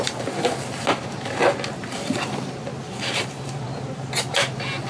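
Hands handling a plastic Panasonic Palmcorder VHS-C camcorder: soft rustling and scattered clicks as it is turned over and its fold-out LCD screen is worked, with a sharp click about a second in and a louder pair of clicks near the end.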